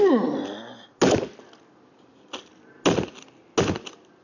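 A brick slamming down on a Furby toy against a hard surface: five heavy blows and one lighter knock, roughly a second apart. The first blow is followed by a falling tone that dies away within a second.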